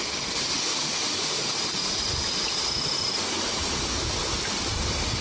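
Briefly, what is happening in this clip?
Steady rushing outdoor noise of flowing water and foliage, with thin high steady tones fading in and out.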